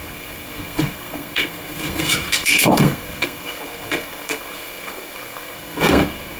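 A cat pawing at a plastic tiered puzzle feeder to work dry food out of it: scattered light clicks and taps on the plastic, a quick run of louder clicks about three seconds in, and a duller knock about six seconds in.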